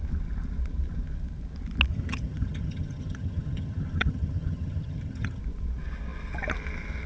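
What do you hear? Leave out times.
Underwater water noise picked up by a GoPro Hero 3 through its waterproof housing: a steady low rumble with scattered clicks and knocks.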